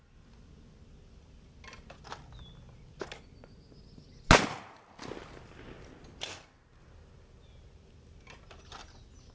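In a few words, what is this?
shotgun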